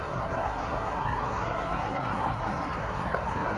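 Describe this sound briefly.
Steady rumble of a Tamiya radio-controlled Toyota Land Cruiser 40 rolling along pavement. It is picked up by a camera mounted on the car itself, with street traffic noise mixed in.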